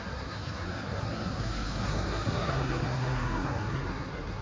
Soundscapes > Urban
Bus moving at 25kmph (1)
Bus moving at 25 Kilometers per hour: Rusty sound of gravel on the road, revving engine, street background sound. Recorded with Samsung galaxy A33 voice recorder. The sound is not processed. Recorded on clear afternoon winter in the Tampere, Finland.
Bus, Street, Traffic